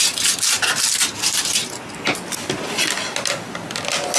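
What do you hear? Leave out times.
Foil wrapper crinkling and crackling as it is peeled off a chocolate bar.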